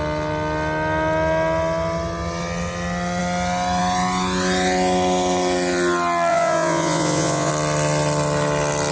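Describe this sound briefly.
O.S. Gemini 160 twin-cylinder four-stroke model-airplane engine running at full throttle in flight, with its propeller buzzing.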